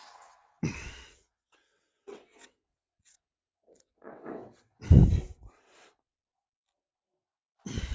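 Short breaths and grunts of effort, with a few light clicks, as a bare Chevy 350 small-block engine is rotated upside down on an engine stand.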